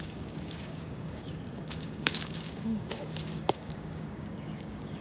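Dry bamboo canes and fallen bamboo leaves rustling and crackling as a person pushes through a dense bamboo thicket, with a few sharp cracks between about two and four seconds in.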